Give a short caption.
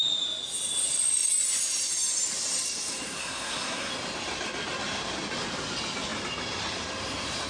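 Norfolk Southern freight train's cars rolling past close by: a steady rumble and clatter of steel wheels on rail, with high-pitched wheel squeal coming and going.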